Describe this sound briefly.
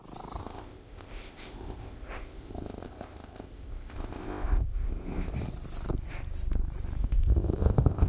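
Domestic cat purring close up.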